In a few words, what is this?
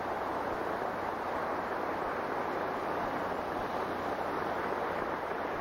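applause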